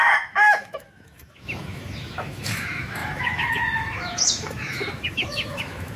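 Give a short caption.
Chickens calling.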